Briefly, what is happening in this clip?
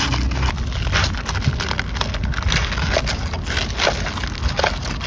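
Plastic spoons scraping and pressing through a sugar-coated corndog in a cardboard takeout box.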